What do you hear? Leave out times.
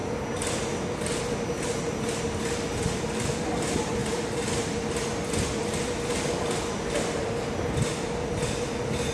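SMRT C151B metro train moving off along the elevated track.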